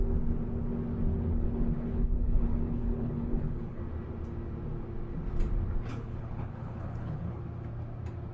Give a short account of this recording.
Recording of a trip on the Montgomery elevator in Wescoe Hall at the University of Kansas. Montgomery Elevator Company was a vertical transportation company that also built the elevator tramway in the St. Louis Gateway Arch.